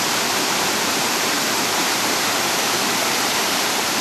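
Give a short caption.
Water rushing and splashing down a small rocky waterfall in a steady, even roar.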